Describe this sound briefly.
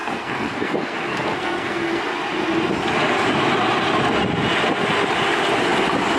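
Diesel engines of heavy earthmoving machines, a bulldozer and an excavator, running steadily under load.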